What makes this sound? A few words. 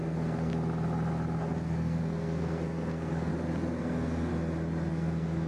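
airplane engine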